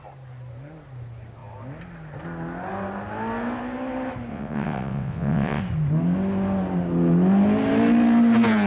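Rally car engine on a gravel stage, revving hard with its pitch climbing and dropping repeatedly as the driver accelerates and lifts. It grows steadily louder as the car approaches, loudest near the end.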